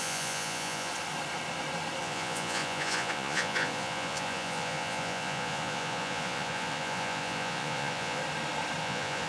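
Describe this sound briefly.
Steady machine hum and hiss.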